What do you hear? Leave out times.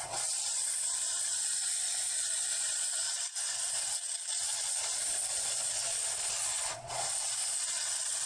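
Vertical belt sander running with a one-eighth-inch aluminum bar pressed against the belt, grinding down the bandsaw-cut edge in a steady, hissing grind.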